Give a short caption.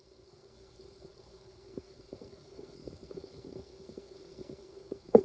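Camera handling noise.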